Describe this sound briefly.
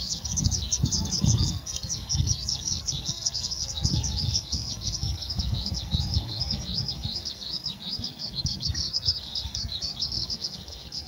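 A dense, continuous chorus of rapid high chirps from many small calling animals, with an uneven low rumble of wind on the microphone.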